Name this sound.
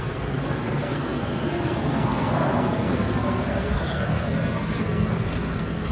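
traffic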